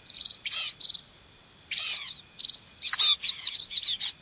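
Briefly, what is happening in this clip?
Munias, small grass finches, chirping.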